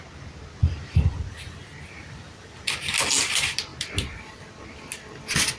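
Handling noise as a gas blowtorch, pliers and styrofoam blocks are set out on a cloth-covered table: two soft thumps about a second in, a crackling rustle around the middle, and a sharper clatter near the end.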